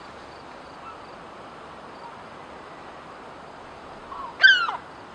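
Juvenile gull giving two short, whining calls that slide downward in pitch, about a second apart near the end, over a faint steady hiss.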